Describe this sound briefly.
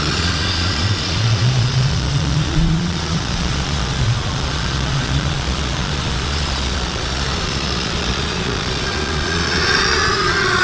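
Gravity X210 racing quadcopter flying at a distance, its motors and propellers whining and shifting in pitch as the throttle changes, over a steady low rumble.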